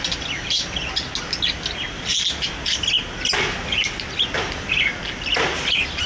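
Budgerigars chirping: a quick, irregular run of short, high chirps.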